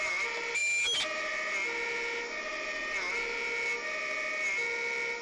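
Two-tone fire engine siren alternating between a high and a low note, heard loud from inside a fire engine's cab. A brief loud burst cuts across it about half a second in.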